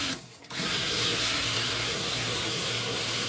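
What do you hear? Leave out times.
Industrial high-speed sewing machine running steadily as it stitches a straight seam through fabric.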